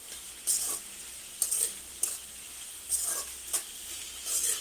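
Metal spoon scraping and stirring vegetables in an aluminium kadai, about one scrape a second, over a steady sizzle of frying. The ground spices are being fried into the vegetables.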